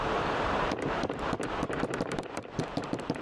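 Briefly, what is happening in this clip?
Metal meat-tenderizer mallet pounding small pieces of chokka squid bait on a plastic cutting board, in quick sharp knocks.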